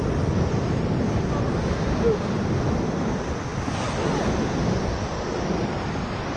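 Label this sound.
river rapids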